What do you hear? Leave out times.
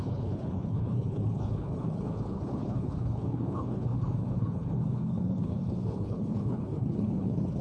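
Motorcycle engine running steadily at low speed in stop-and-go traffic, with the hum of surrounding cars and motorbikes.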